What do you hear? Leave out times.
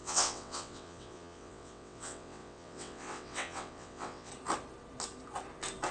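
Close-miked chewing of crunchy fried chicken.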